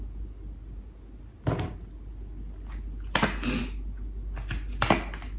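Tarot cards shuffled by hand: a few short slaps and flicks of the cards, one alone and then a quick cluster in the second half.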